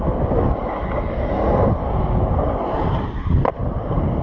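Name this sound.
skateboard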